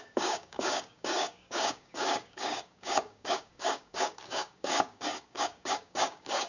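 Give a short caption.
Coarse abrasive disc rubbed by hand back and forth across expanded polystyrene foam, smoothing the slab flat.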